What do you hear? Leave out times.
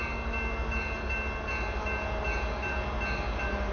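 Diesel passenger train approaching, its locomotive running steadily and growing louder throughout.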